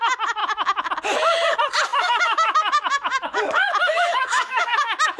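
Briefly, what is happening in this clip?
A woman laughing loudly and without let-up, a fast string of high-pitched ha's with only brief catches of breath.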